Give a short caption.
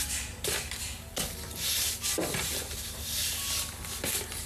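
A short, loud, high-pitched squeal.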